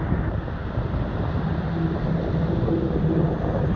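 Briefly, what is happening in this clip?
Low steady rumble of outdoor background noise.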